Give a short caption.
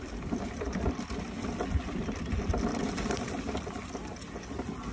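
Tzora Titan XL mobility scooter driving along a narrow gravel path: a rough, uneven rumble and crackle of its wheels on the gravel.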